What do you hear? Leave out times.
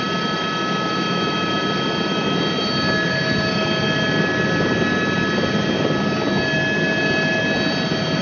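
Helicopter's turbine engine and rotor running steadily on the ground, heard from inside the cabin.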